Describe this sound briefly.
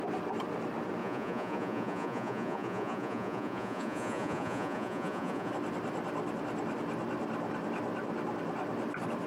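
Green colored pencil shading on paper: faint scratching of the pencil lead rubbed in strokes across the sheet.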